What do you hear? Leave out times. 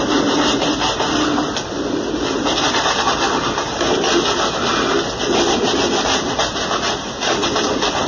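Shaving brush working shaving cream lather over a leg: faint, soft wet scratching and rubbing that keeps on throughout.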